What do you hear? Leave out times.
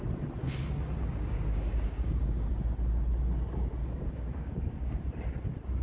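Highway traffic passing close by, trucks and motorbikes, with a steady deep rumble.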